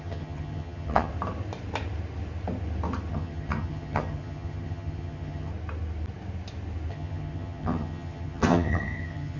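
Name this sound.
frying pan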